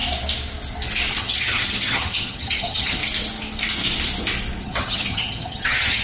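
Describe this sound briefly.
Water rushing out of an open galvanised-iron pipe stub in a bathroom wall, its tap removed, and splashing onto the tiled floor; the rush rises and falls from moment to moment. The pipe is being flushed after an acid clean, with loosened rust coming out and the flow restored.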